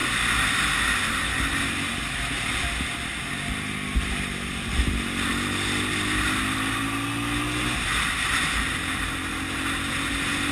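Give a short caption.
Onboard sound of a 1980 Honda CB 250 RS's single-cylinder four-stroke engine under way, its note rising and falling with throttle and gear changes through a series of bends.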